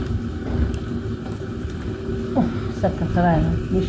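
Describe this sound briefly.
Mostly quiet.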